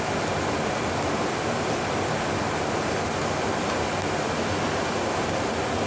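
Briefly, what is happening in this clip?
Steady, even rushing hum of an Amtrak Superliner bilevel passenger train standing close by, its cars' air-conditioning and ventilation running, with a faint high steady tone.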